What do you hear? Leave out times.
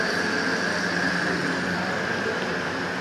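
Marker writing on a whiteboard in faint strokes over a steady room hum.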